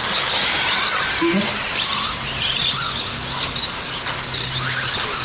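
Whine of several RC stadium trucks' electric motors, gliding up and down in pitch as the trucks speed up and slow down, with a steady low hum underneath.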